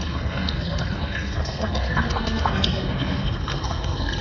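Wine running faintly from a wooden barrel's brass tap through a filler spout into a glass bottle, a low trickle with a few small ticks.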